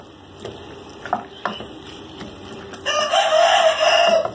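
A rooster crows once, about three seconds in, one long call lasting about a second and a half. Before it, a wooden spoon taps and scrapes a few times against the cooking pan as the curry is stirred.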